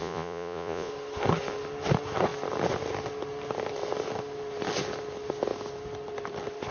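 A few scattered crunches of boots and handling on packed snow as a person shifts about and bends down, over a steady humming tone that holds throughout.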